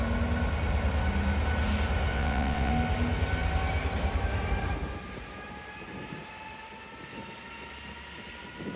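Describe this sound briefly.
Class 66 diesel-electric freight locomotive passing close.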